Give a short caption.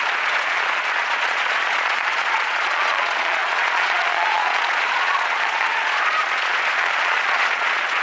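Large studio audience applauding, a steady, unbroken round of clapping.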